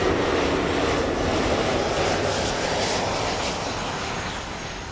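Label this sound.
jet airliner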